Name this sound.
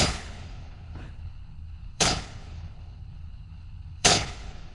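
banging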